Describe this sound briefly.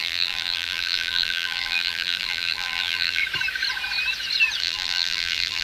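Waterhole chorus of frogs and insects.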